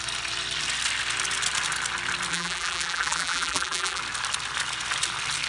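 Raw egg sizzling on a hot, oiled flat-top griddle as it is poured on and starts to fry: a steady hiss full of fine crackles.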